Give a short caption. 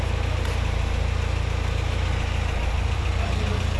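A steady low engine hum.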